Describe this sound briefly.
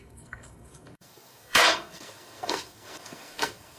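Kitchen cooking sounds: scattered clinks and knocks of pots and utensils, a sharp knock as a glass lid goes onto a pot.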